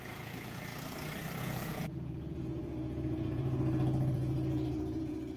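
A motor vehicle engine running, getting louder to a peak about three and a half seconds in and then fading, with a steady low drone.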